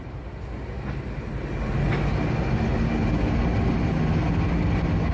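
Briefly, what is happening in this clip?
Pacific National 93 class and Progress Rail diesel-electric freight locomotives passing close by, their engines running loud.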